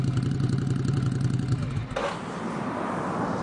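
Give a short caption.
Ducati Scrambler Desert Sled's 803cc V-twin through an Arrow exhaust with the baffle in, idling with about six sharp throttle blips in neutral.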